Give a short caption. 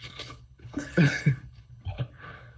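Soft, breathy laughter: a few short bursts of giggling and stifled chuckles.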